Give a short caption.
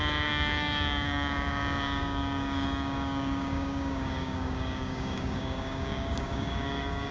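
Motor of a radio-controlled model aeroplane droning high overhead, its pitch drifting slowly down and up as the plane flies around.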